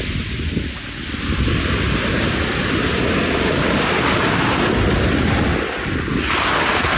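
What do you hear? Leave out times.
Wind buffeting the microphone.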